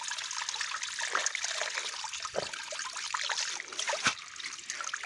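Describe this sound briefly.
Running tap water pouring onto salted napa cabbage leaves in a plastic tub while they are rubbed and squeezed by hand under the stream to rinse the salt out: a steady splashing trickle.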